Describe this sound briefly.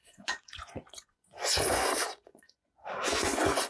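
Close-miked eating over hot noodle soup: small wet chewing and mouth clicks.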